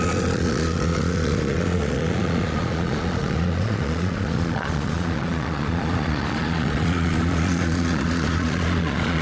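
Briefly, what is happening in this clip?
Road traffic going by steadily, engines and tyres swelling and easing.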